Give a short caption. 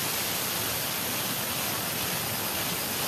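Fiber laser cutting stainless steel sheet: a steady, loud hiss of assist gas blasting from the cutting head nozzle.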